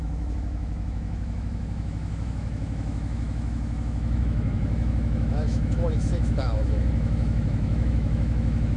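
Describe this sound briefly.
Harley-Davidson Road Glide's Milwaukee-Eight V-twin being started for the first time after its fuel filter was replaced.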